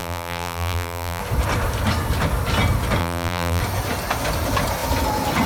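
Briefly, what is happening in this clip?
Narrow-gauge steam locomotive and its open passenger cars rolling past, wheels clicking irregularly over the rail joints over a low rumble, with a hiss of steam.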